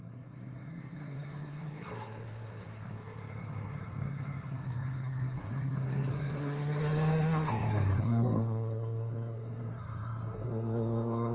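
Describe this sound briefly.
Subaru Impreza WRX STI's 2.5-litre turbocharged flat-four driving past hard. The note swells as it approaches and drops in pitch as it goes by, broken by a few sharp exhaust pops and breaks where the driver shifts or lifts off.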